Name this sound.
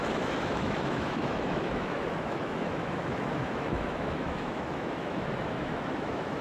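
river rapid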